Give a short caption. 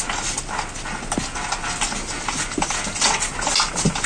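Saluki puppies suckling from their standing mother: faint, irregular wet smacking and clicking from their mouths at the teats.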